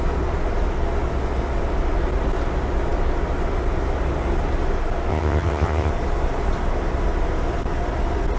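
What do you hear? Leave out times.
Truck engine and road noise, a steady rumble while driving on the highway.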